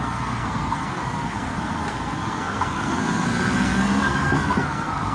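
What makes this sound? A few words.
siren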